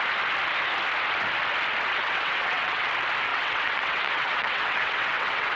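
Studio audience applauding, a steady, even clapping that holds at one level throughout.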